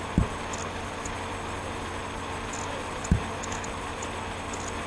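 Light clicking at a computer, with two low knocks about three seconds apart and faint small ticks between them.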